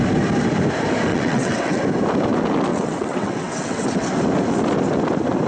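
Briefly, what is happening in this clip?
Electric tram running along its track, heard from on board.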